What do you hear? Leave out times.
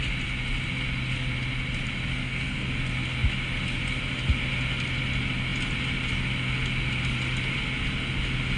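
John Deere 8295R tractor's six-cylinder diesel engine running steadily under load as it pulls a peanut inverter through dry, hard ground.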